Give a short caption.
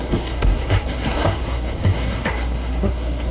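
Thin raw potato slices being laid one by one onto a cotton cloth over a baking tray.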